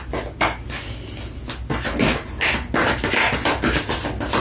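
Tarot cards being handled: a run of light, irregular clicks and snaps, about three or four a second, coming quicker and louder in the second half.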